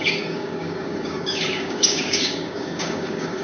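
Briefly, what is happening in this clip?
Masking tape being peeled off the edges of painting paper in a series of short, crackling rips.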